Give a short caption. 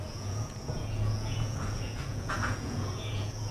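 Steady high-pitched chirring over a low hum, with a few faint light taps and rustles as cut vegetable pieces are handled on a plastic cutting board.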